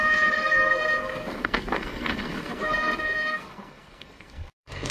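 Mountain bike disc brake squealing in a steady high tone for about two seconds, then again briefly near the middle, over the rattle of tyres rolling on a rocky trail. About four and a half seconds in, a sudden cut leaves a much quieter outdoor background.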